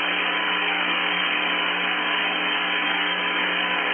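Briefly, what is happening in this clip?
Steady hiss with a low electrical hum underneath, unchanging, with no other sound standing out.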